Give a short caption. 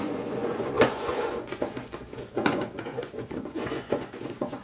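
A cardboard laptop box being cut open, turned over and unpacked by hand: scattered knocks, scrapes and rustles of cardboard and paper.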